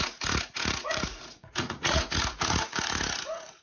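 Cordless impact driver with a socket on an extension, hammering in several bursts with short pauses as it backs out 13 mm bolts. It cuts off suddenly just before the end.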